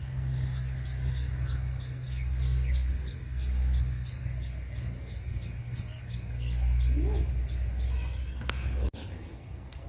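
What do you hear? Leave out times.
White long-haired cat meowing a few times, each call arching in pitch.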